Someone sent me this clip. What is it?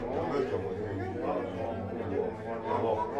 Speech > Conversation / Crowd
Mumbo Jumbo bus 1
FR-AV2, Tascam, processed, talking, XY, NT5, crowd, Rode, solo-crowd, indoor, chatter, mixed